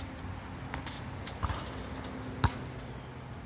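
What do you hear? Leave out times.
Basketball bouncing on a hard outdoor court.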